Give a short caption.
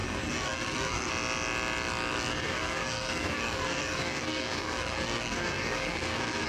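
Corded electric dog grooming clippers running steadily as the blade shaves a poodle's curly coat.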